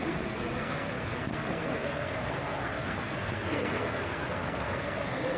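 Steady hubbub of a busy exhibition hall: a constant hiss with faint, indistinct voices. There is one sharp click about one and a half seconds in.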